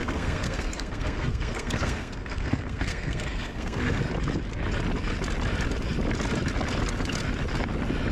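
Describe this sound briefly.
Mountain bike descending fast on a dry dirt trail: wind rushing over the camera microphone and tyre noise, with frequent knocks and rattles from the bike over bumps.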